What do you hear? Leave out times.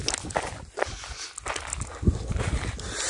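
Footsteps of a hiker walking down a steep slope of loose gravel and scree: irregular steps with a steady low rumble underneath.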